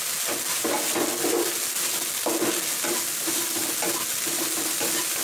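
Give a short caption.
Shrimp fried rice sizzling in a hot nonstick wok while a wooden spatula stirs and scrapes it in irregular strokes, the rice being dry-fried so the grains stay separate.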